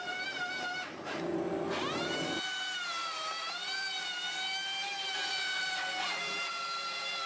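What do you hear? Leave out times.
Firewood processor running and cutting logs.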